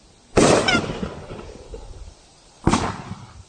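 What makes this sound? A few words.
firework cake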